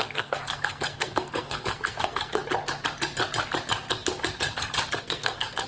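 Metal whisk beating eggs in a glass bowl: rapid, even clicking of wire against glass, about six strokes a second.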